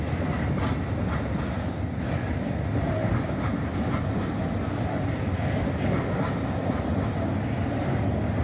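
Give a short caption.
Freight train of tank wagons rolling steadily past at close range, a continuous rumble of wheels on rail with occasional clacks as wheels pass over rail joints.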